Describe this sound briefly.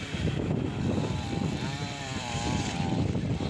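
Strong storm wind rushing and buffeting the microphone.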